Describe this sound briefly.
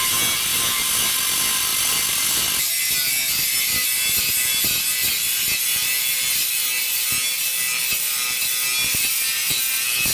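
Angle grinder with a thin cut-off disc cutting through the thin steel shell of a gas cylinder.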